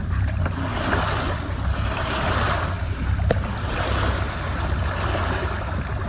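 Water washing and swishing along a sailboat's hull, swelling and easing every second or two over a low steady rumble.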